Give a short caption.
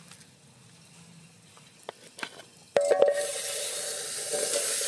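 Food sizzling loudly as it fries in a hot metal pot, with a utensil stirring and scraping against the pot.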